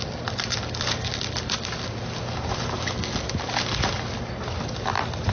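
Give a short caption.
Plastic courier pouch and bubble wrap being cut open with scissors and handled: irregular crinkling and rustling with many scattered sharp crackles.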